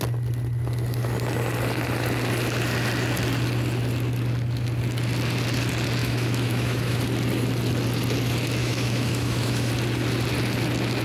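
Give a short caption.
Kato N scale Union Pacific FEF-3 model steam locomotive and its freight cars running on track, over a steady low hum.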